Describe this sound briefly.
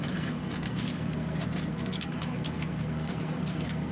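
Scattered light clicks and small rattles of small plastic and metal RC car parts being picked up and handled, over a steady low hum.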